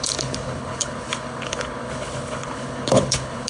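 Mostly quiet room with a few faint small clicks. About three seconds in there is a short low hum from a voice, and then a rapid run of small clicks and scratching starts near the end, from hands handling the tabletop game.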